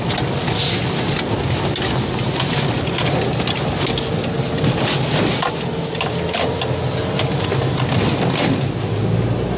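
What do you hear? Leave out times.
Car engine and tyre noise heard from inside the cabin while driving, a steady low rumble with scattered short clicks and knocks.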